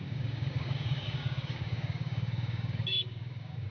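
Auto-rickshaw's small engine running with a fast, even putter, heard from inside the cabin while riding through floodwater. A short high beep cuts in about three seconds in.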